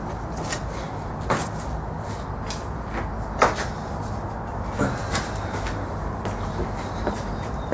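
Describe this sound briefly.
Scattered light clicks and knocks of hand tools and metal parts as the turbo manifold and turbocharger are fitted to the engine, over a steady background hiss.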